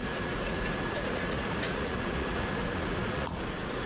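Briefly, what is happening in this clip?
Steady rushing background noise of a working restaurant kitchen while noodles boil.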